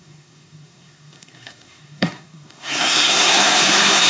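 A click about two seconds in, then a Philips Style Air hair dryer starts up: its motor whine rises quickly to a steady high pitch over the steady rush of its air.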